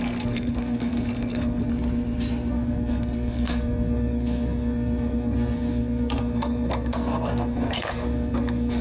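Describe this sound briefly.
Plastic wrapping crinkling and an airbrush being handled in its moulded case.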